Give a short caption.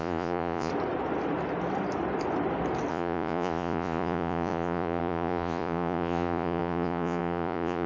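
A steady background noise, with faint clicks and soft smacks scattered through it from eating rice by hand off a plate and chewing.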